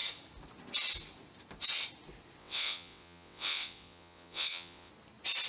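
Short, sharp hisses repeated evenly, a little under one a second, about seven of them: a correction sound aimed at a dog, meant to head off excited jumping at an approaching visitor before it starts.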